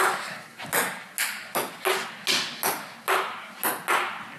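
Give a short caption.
Table tennis rally.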